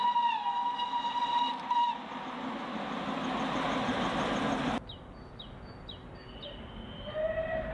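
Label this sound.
steam whistle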